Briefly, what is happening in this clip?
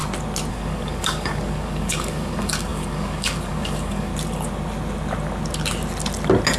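Close-miked chewing and wet mouth smacks of two people eating boiled pork leg and rice by hand, with scattered irregular clicks over a steady low hum.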